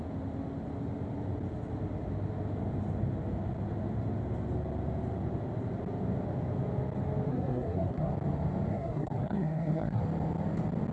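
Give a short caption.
A TransJakarta city bus driving, its engine and road noise heard from inside the cabin. The engine's pitch climbs slowly several times as the bus pulls through its gears.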